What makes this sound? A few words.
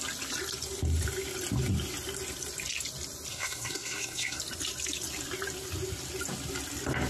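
plastic wrap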